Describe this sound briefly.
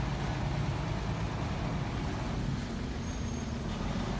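Intercity bus's diesel engine running low and steady.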